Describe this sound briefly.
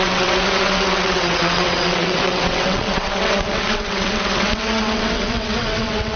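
Quadcopter drone's motors and propellers running with a steady hum and rush of noise.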